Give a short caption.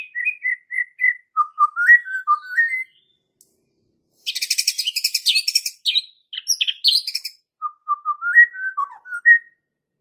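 White-rumped shama (murai batu) singing.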